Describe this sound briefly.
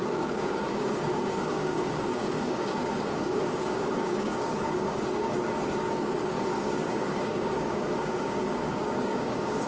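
Shower spray running steadily, the water falling onto a soaked fake-fur coat.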